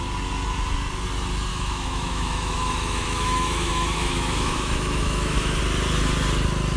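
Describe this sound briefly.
Small engine of a homemade mini tractor running under load as it drives over rough ground.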